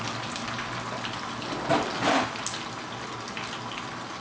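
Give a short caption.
Gond (edible gum) frying in hot ghee in a nonstick pan: a steady sizzle and bubbling.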